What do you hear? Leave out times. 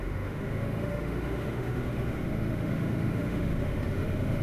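Mercedes-Benz Citaro city bus's diesel engine idling steadily at a stop.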